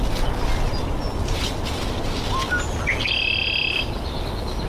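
Songbirds calling in the background: a few short faint whistled notes, then one buzzy trill lasting almost a second a little after three seconds in. Beneath them are a few faint rustles of rope and leaves and a steady low rumble.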